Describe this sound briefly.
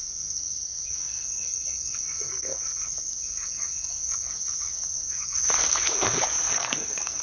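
A steady, high-pitched chorus of insects buzzing.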